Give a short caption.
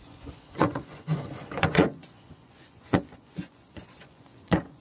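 Plastic engine cover being fitted back over the V6 and pressed onto its mounts.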